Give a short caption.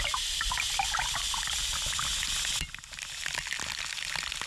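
Waterfall pouring into a pool, heard up close with water splashing around the microphone in a series of surges.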